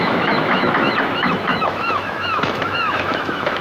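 Liquid glugging out of a bottle as a drink is poured into mugs: a quick run of short gurgles for about three seconds, with a few light clinks.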